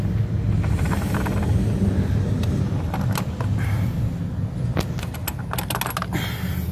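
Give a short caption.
A metal wrench clicking and clinking against engine parts as it is worked onto the oil filter housing. The clicks are scattered.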